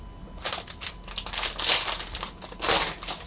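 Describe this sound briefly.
Foil wrapper of a 2023 Panini Prizm Football hobby pack crinkling and tearing open.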